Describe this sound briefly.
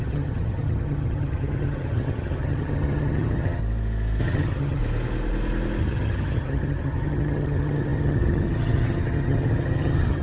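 Camper van engine and road noise heard from inside the cab while driving. There is a steady low rumble, and the engine note rises and falls a few times as the van speeds up.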